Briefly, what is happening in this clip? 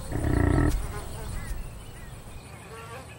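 Wildlife ambience: small birds chirping.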